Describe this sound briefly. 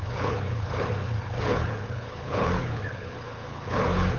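A stripped-down scooter's engine running just after starting, revved in about four short throttle blips.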